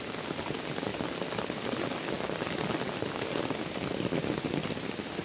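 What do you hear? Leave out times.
Heavy rain pouring steadily onto a lake's surface: an even hiss of rainfall with many distinct nearby drops ticking through it.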